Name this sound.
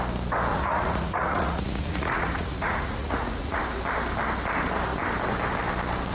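knocks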